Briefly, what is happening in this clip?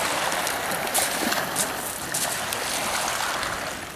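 Small waves lapping and washing over a pebble beach, with wind buffeting the microphone now and then.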